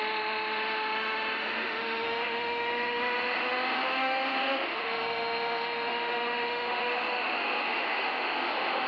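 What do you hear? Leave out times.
Formula One car's engine heard from the onboard camera, running at high revs.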